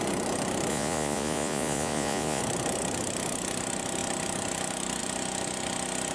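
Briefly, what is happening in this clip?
Small boat motor pushing a wooden longboat along at speed, running steadily.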